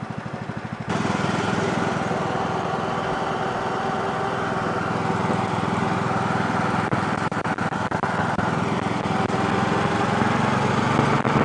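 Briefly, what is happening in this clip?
Yard Machines lawn tractor's 20 hp Briggs & Stratton single-cylinder overhead-valve engine running steadily.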